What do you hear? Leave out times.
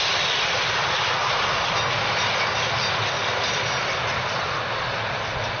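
Railway passenger coaches and a goods van rolling past on the track: a steady rush and rumble of wheels on rail that eases as the last car goes by.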